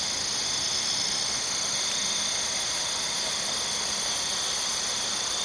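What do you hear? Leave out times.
Steady chorus of night-singing crickets and katydids: several constant high trills layered together, one of them a fast, even pulsing buzz above the rest.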